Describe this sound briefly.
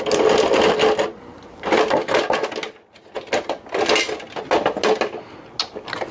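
Screwdriver working screws and a small motor being pulled out of a plastic printer chassis.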